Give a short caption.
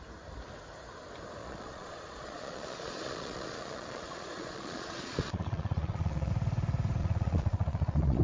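Muddy floodwater rushing through a breach beside a low brick embankment wall.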